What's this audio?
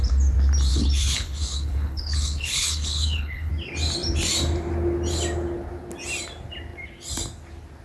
Soundscapes > Nature
nature sounds from Arrabida
Sons da natureza
natural, natureza, sounds